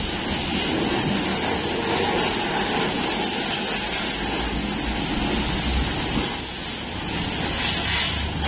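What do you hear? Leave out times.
High-pressure washer jet spraying water onto a tractor's engine and body, a steady hiss of spray with a low steady hum beneath it.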